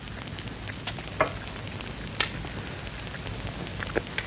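Soft, scattered clinks and scrapes of a knife and fork on a plate during a meal, over a faint crackling background.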